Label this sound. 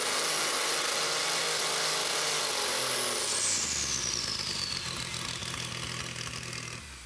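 race car engine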